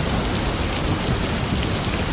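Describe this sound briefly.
Steady rain falling.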